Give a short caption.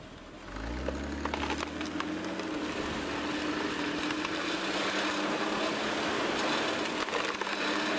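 Engine-driven screw-cone wood splitter running steadily as its spinning threaded cone bores into log rounds, with wood cracking and splintering.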